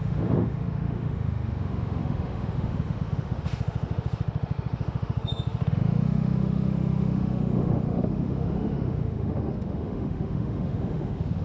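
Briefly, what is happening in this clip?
Vespa GTS 250 i.e. scooter's single-cylinder four-stroke engine running under way in city traffic.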